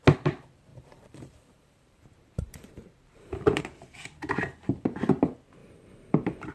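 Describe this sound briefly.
Handling noises: a string of knocks, clicks and rustles.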